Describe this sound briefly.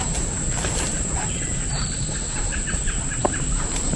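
Steady, high-pitched insect chorus in summer woodland, with footsteps swishing through tall grass and a low rumble underneath.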